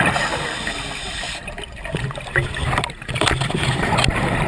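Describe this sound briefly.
Scuba diver's exhaled bubbles from the regulator, heard through an underwater camera housing.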